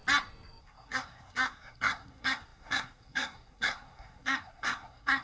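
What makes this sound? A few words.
water bird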